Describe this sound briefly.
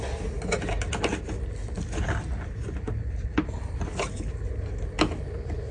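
Plastic pillar trim and its two-stage body clips clicking and tapping as they are pried and worked loose with a plastic clip removal tool: a string of light, irregularly spaced clicks.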